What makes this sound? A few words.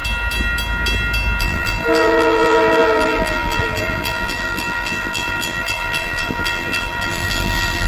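train horn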